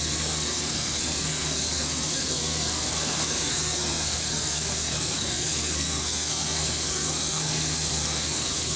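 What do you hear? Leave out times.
Hydraulic power unit of a ship's pilot door running steadily as it drives the folding door open: a low hum under a constant hiss.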